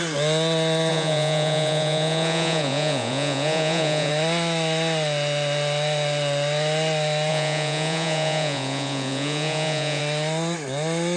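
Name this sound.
chainsaw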